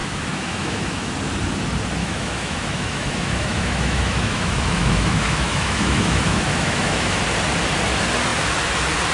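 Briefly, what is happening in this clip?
Heavy rain pouring down in a dense, steady hiss.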